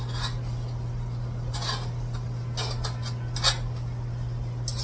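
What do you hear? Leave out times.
Metal spoon scraping and clinking against a frying pan as food is stirred: a dozen or so short, irregular strokes. A steady low hum runs underneath.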